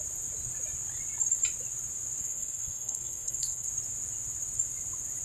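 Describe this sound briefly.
Steady high-pitched insect chorus, two unbroken shrill drones, with faint scattered chirps.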